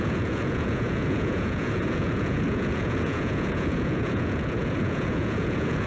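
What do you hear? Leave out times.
Steady, loud rush of wind over the microphone of a camera mounted on a moving ride along a paved road, mixed with road and tyre noise.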